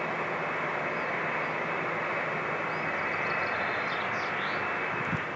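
Steady rushing noise at an airfield, with a few short rising-and-falling bird chirps over it and a single brief thump about four and a half seconds in.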